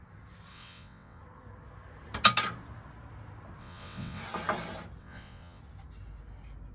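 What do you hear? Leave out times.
Handling noises on a turned oak piece at the lathe.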